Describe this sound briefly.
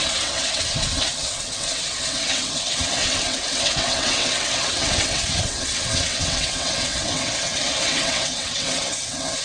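Stick (SMAW) welding arc crackling and sizzling steadily as a stringer bead is run on flat steel plate.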